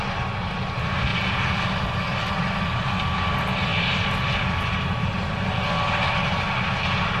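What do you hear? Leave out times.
John Deere S670 combine running steadily as it harvests corn: a continuous heavy engine and machinery rumble with a steady thin whine above it, and a few short low thumps.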